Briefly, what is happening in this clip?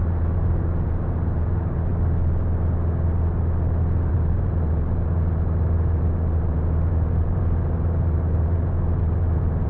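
Piston engine and propeller of a high-wing light aircraft, a loud steady drone heard inside the cabin, holding one even pitch in steady flight.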